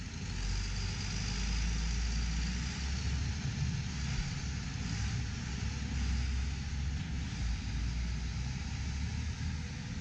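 John Deere tractor's six-cylinder diesel engine running steadily as it pulls a loaded New Holland 195 manure spreader past, a deep rumble that grows a little louder about half a second in.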